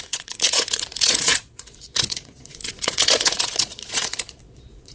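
Trading-card pack wrapper being torn open and crinkled, in irregular bursts of rustling that stop about a second before the end.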